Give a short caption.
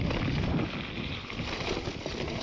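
Mountain bike riding down a loose, dry dirt trail: tyres crunching over dirt and rocks, with frequent knocks and rattles from the bike over the bumps. Wind buffets the microphone with a steady low rumble.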